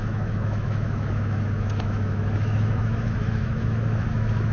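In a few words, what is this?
engine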